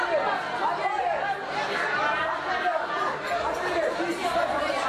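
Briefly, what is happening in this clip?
Crowd chatter: many young people talking at once around dinner tables in a large hall, a steady babble of overlapping voices with no single voice standing out.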